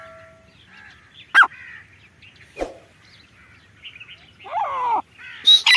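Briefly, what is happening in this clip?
Grey francolin calling: scattered single notes.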